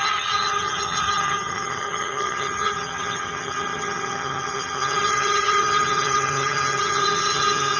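Small battery-powered electric air pump running at a steady high whine, inflating a packraft through its valve.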